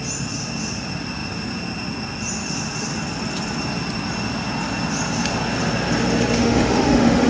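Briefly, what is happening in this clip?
Outdoor ambience of insects calling.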